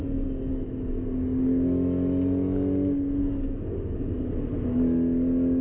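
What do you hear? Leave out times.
2014 Porsche Cayman S's flat-six engine with an aftermarket Borla exhaust, heard from inside the cabin under hard driving. The engine note climbs as it accelerates and drops as it lifts and changes gear, over and over.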